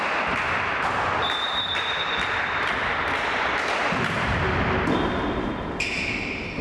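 Volleyball rally in a large, echoing sports hall: scattered thuds of the ball being played and short high squeaks over steady hall noise.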